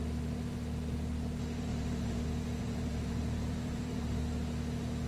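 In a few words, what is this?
motor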